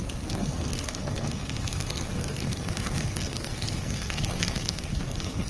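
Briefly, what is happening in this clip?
Wood fire crackling under a tin of melting tar, with scattered sharp crackles over a low rumble.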